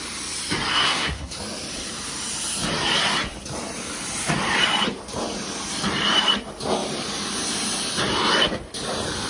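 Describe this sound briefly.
Carpet-extraction stair tool spraying and sucking across carpeted stair treads.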